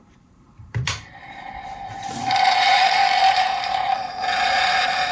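A click, then a battery-operated toy's small mechanism whirring with one steady whine, building from about one and a half seconds in.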